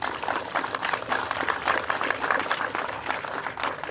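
Audience clapping, with many quick hand claps close together, thinning out near the end.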